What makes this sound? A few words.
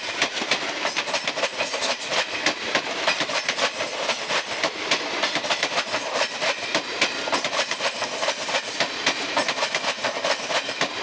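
train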